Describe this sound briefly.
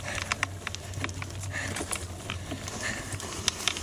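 Bicycle riding on a gravel road: tyres crunching over loose stones, with frequent sharp clicks and rattles throughout over a steady low rumble.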